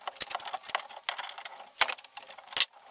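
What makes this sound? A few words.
nail gun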